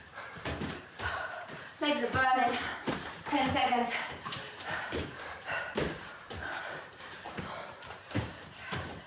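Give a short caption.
Repeated thuds of feet and hands landing on exercise mats over a wooden floor during jumping bodyweight exercises.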